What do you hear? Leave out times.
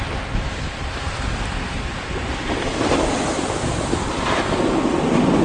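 Wind rushing over the microphone of a moving action camera, with the scrape of a rider sliding over packed snow.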